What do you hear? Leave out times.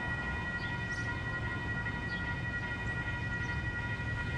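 A level crossing warning alarm sounding steadily as several high-pitched tones, over a low rumble.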